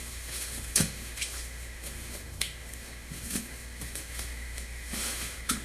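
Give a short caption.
Scattered light clinks and knocks of bowls handled in a stainless-steel kitchen sink.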